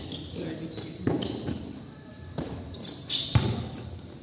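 Basketball being dribbled on a concrete court: about five sharp bounces at uneven intervals, the loudest about three and a half seconds in.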